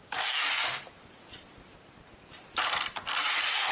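Knitting machine carriage pushed across the needle bed twice, a rasping mechanical slide each pass, the second one longer. It is knitting rows of waste yarn to hold the live stitches.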